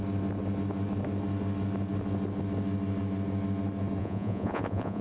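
Boat outboard motor running at a steady speed, an even low drone.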